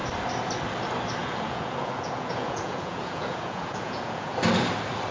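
Mack front-loading garbage truck running as it pulls up to a dumpster, a steady noise with short high chirps over it and a brief louder burst near the end.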